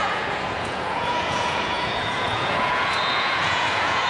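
Steady din of a large indoor volleyball hall: many voices talking and calling, with volleyballs bouncing on the hardwood courts.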